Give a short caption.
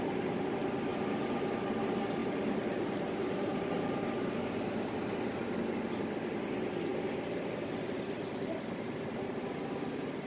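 Concrete mixer truck's engine running steadily with the drum turning while concrete is discharged down the chute, with a few scattered clicks and scrapes.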